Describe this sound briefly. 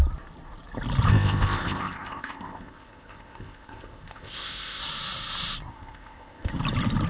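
Scuba diver breathing through a regulator underwater.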